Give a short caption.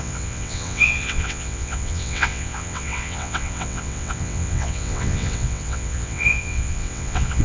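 Rainforest ambience: a steady high-pitched insect drone with short, high bird chirps scattered over it. Irregular knocks and low rumbles from the camera being handled come through throughout.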